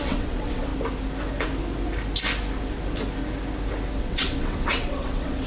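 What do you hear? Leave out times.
Close-miked eating sounds: wet mouth clicks and smacks of chewing, with fingers mixing rice and gravy on a steel plate.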